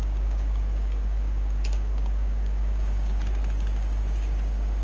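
Computer keyboard being typed on: a few scattered keystrokes, a sharper one about two seconds in and a loose run near four seconds, over a steady low hum.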